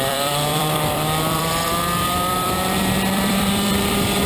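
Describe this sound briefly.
100cc racing kart engine heard from onboard at full race pace.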